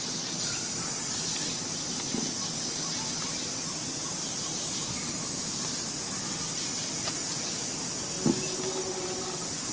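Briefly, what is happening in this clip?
A steady, high-pitched insect chorus drones on without a break.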